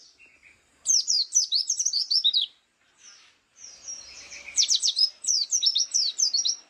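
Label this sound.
white-eye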